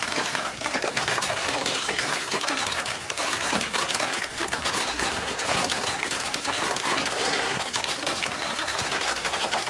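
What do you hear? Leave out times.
Golf-ball-sized hail pelting a wooden deck and the gravel ground in a dense, continuous clatter of countless impacts.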